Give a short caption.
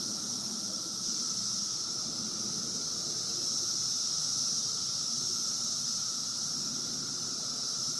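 Dense chorus of 17-year periodical cicadas: a loud, steady high-pitched drone with a fainter, lower-pitched hum beneath it, swelling and easing slightly.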